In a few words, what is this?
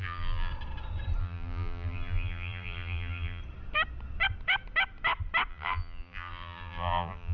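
wild turkey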